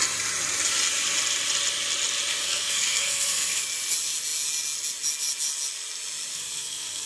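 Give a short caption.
Electric grinder motor running with a low hum.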